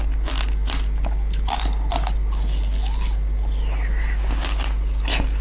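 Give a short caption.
Close-miked eating: biting into and chewing orange jelly balls with black seeds in them, with many sharp crunchy clicks and wet mouth sounds.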